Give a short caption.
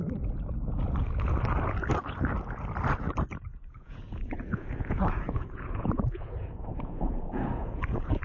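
Broken-wave whitewater rushing and splashing around a surfboard, heard close-up through a board-mounted GoPro.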